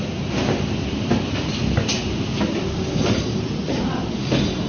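Construction-site noise: a steady low rumble with scattered knocks and clatter, including footsteps on a metal stairway.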